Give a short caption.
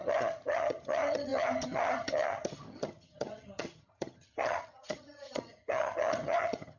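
A dog barking in quick runs of short, high yaps, with the sharp knocks of a pestle pounding resin lumps in a mortar underneath.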